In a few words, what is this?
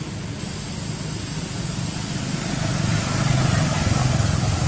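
monkey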